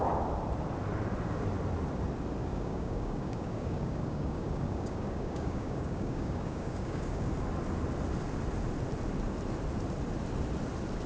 Berlin: Vermessungspunkt Maybachufer / Bürknerstraße - Klangvermessung Kreuzkölln ::: 31.01.2012 ::: 02:30